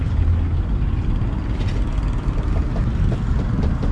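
Steady low rumble of wind buffeting the camera microphone outdoors.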